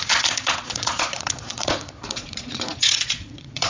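Parcel wrapping being handled, crinkling and tearing in a run of sharp crackles, with a louder burst about three seconds in.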